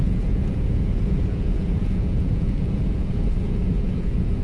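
Inside the cabin of a passenger jet rolling down the runway just after touchdown: a loud, steady low rumble of the engines and the wheels on the runway.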